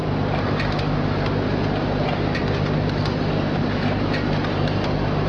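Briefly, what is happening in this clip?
Automatic cartoning machine running steadily: a continuous low hum under a dense mechanical clatter, with scattered faint light ticks.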